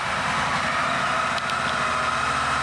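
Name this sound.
motorcycle engine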